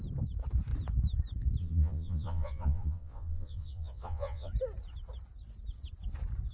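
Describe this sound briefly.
Chickens clucking, with a rooster among them, over many quick, faint, high chirps.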